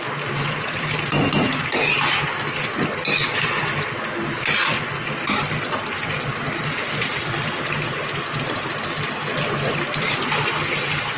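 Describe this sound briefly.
A perforated metal spoon scraping and knocking against a steel kadhai as pumpkin pieces are stirred, with sharp knocks now and then over a steady low sizzle of the vegetables frying.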